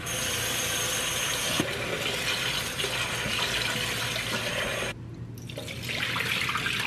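Kitchen tap running into a pot of rice as a hand swirls the grains to rinse off the starch. After a short pause about five seconds in, the cloudy rinse water is poured out of the pot into a stainless steel sink.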